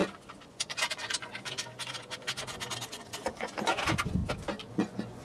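Clicks, taps and scrapes of hand tools on a spare lawnmower engine as its recoil starter cover is taken off: irregular, with a denser run of quick clicks from about a half to two and a half seconds in.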